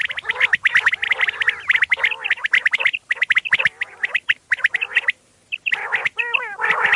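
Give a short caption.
Recorded common quail calls.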